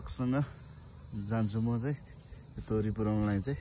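A steady, high-pitched insect chorus runs throughout, while a man's voice comes in several short phrases that are louder than the insects.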